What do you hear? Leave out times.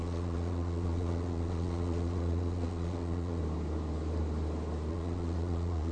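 Boat motor running at a steady speed: a constant low drone over an even hiss of wind and water.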